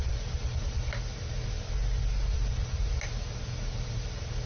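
A light switch clicked twice, about two seconds apart, over the steady low hum and hiss of old camcorder audio.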